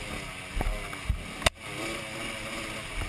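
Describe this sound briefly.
Dirt bike engine revving up and down with the throttle as it rides.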